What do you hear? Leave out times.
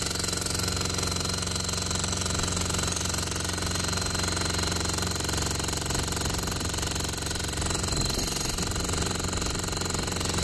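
Bosch GSH 11 E corded electric demolition hammer running continuously, its chisel breaking up concrete slabs.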